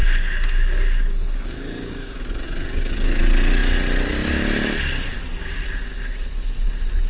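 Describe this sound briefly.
Dirt bike engine heard from the rider's seat as the throttle is worked.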